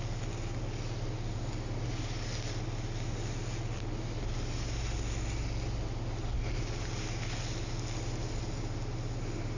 Sound effects > Human sounds and actions
I run my fingers through my long hair to get that petting sound